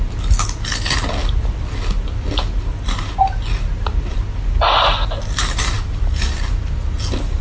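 Crunchy food being bitten and chewed close to the microphone: scattered crisp crackles, the loudest about four and a half seconds in.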